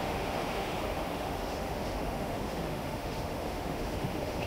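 Steady outdoor background noise, heaviest in the low range, with a small creature's short high chirp repeating about three times a second from about one and a half seconds in.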